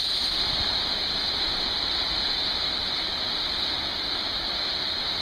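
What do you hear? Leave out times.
Heavy sea surf breaking and washing over rocky shoreline ledges.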